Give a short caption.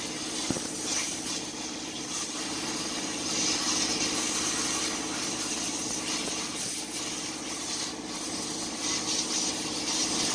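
Compressed-air blow gun hissing steadily as it blows caked site dust out of a hand grinder's housing.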